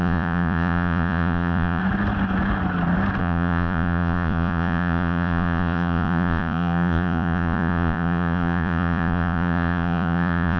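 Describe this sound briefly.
Yamaha dirt bike engine running hard along a trail, its pitch holding steady and dipping briefly now and then as the throttle eases, under a constant rush of noise.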